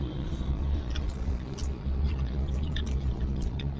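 Soft chewing and wet mouth clicks of someone eating a fried cheese ball, over a steady low rumble.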